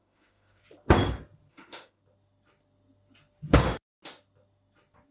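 Kitchen cabinet doors being opened and banged shut: two loud slams about two and a half seconds apart, each with smaller knocks and clicks of the doors around it.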